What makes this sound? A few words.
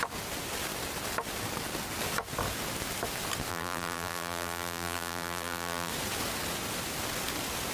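sizzling food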